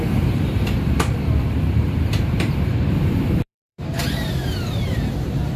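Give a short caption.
Brake-disc lathe running with a steady mechanical hum and a few sharp clicks as a car's brake rotor is turned on it for resurfacing.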